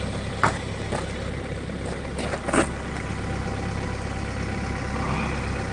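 A motor-vehicle engine idling steadily, with a few sharp clicks; the loudest click comes about two and a half seconds in.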